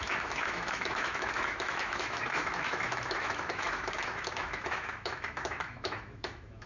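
Audience applauding: dense clapping that thins out and ends with a few last claps about six and a half seconds in.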